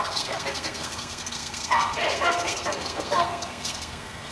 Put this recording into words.
Teacher making student in line 放學老師整隊聲